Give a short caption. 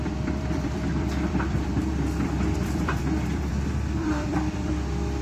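Kobelco SK135SR tracked excavator's engine and hydraulics running steadily while its Woodcracker felling shear handles trees.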